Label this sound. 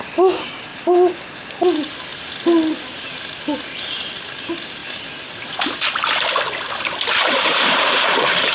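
bird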